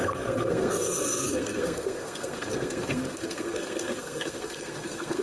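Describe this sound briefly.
A scuba diver's regulator breathing underwater: about five slow breath cycles, each a swelling rush of exhaled bubbles with a short high hiss from the regulator.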